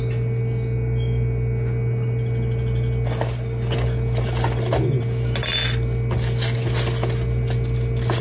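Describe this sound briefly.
Egg incubator's fan running with a steady low hum.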